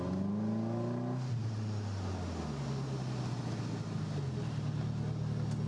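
Four-cylinder engine of a Thoroughbred Stallion three-wheeler running through Cherry Bomb mufflers. Its pitch climbs under acceleration for about a second and a half, then falls away and settles into a steady cruising note.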